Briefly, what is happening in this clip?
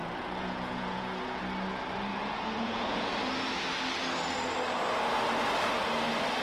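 Pro Stock pulling tractor's turbocharged diesel engine at low revs.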